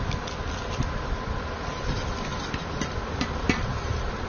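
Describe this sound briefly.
Stainless steel bowls of corn puffs handled on a tabletop: scattered light clinks and taps over a steady low rumble.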